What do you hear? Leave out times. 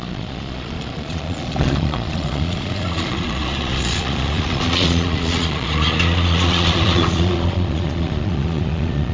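Scania bus's diesel engine running under way, heard from the driver's cabin as a steady low rumble whose pitch slowly rises and falls with engine speed.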